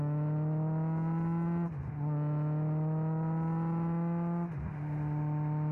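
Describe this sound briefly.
Millington Diamond 2.7 four-cylinder twin-cam engine in an MST Mk2 Escort pulling hard, its revs climbing in each gear.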